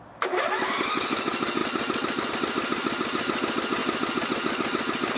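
Electric starter cranking a Craftsman lawn tractor's 11 HP Briggs & Stratton engine for about five seconds without it catching: a steady starter whine over a fast, even chugging, starting about half a second in and winding down near the end. The engine won't start, which the owner guesses is a sheared flywheel key.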